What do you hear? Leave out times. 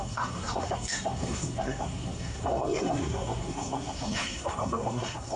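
Chickens clucking.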